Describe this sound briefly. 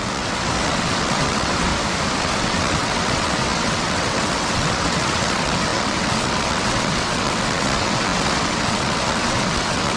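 Steady roar of whitewater rushing through a river rapid.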